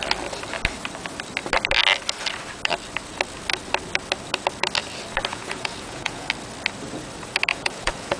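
Irregular light clicks and taps of small items being handled close to the microphone, with a louder rustle about one and a half seconds in.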